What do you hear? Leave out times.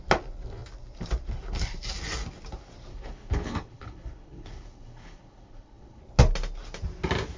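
A cardboard 2013 Panini Playbook football box being opened by hand on a table: scattered knocks and thumps with cardboard scraping and sliding.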